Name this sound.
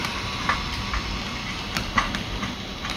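model train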